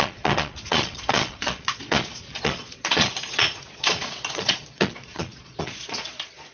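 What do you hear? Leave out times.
Hammer blows striking a brick wall that is being knocked down.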